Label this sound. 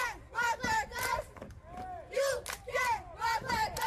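cheerleaders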